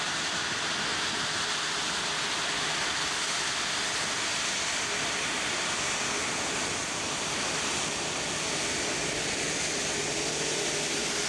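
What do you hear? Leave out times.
Airbus A340-600's four Rolls-Royce Trent 500 jet engines running at taxi power: a steady rush of jet noise with a faint constant whine.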